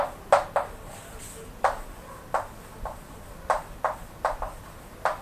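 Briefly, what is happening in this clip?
Chalk tapping and scratching on a chalkboard as a sentence is written by hand.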